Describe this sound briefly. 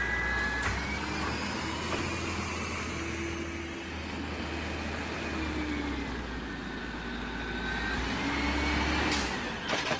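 Peterbilt 320 garbage truck's engine and DaDee Scorpion side-loader hydraulics.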